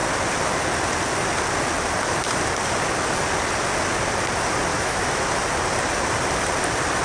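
A steady, even rushing noise, with a couple of faint clicks about two and a half seconds in.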